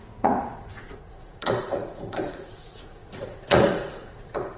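A dirty bicycle pedal and rusty steel crank arm being handled and turned with gloved hands, giving a series of sharp knocks and clunks. The loudest comes just before the end.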